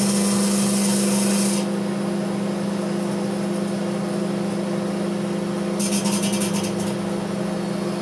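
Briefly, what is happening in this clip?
Panasonic inverter microwave oven running with a steady hum.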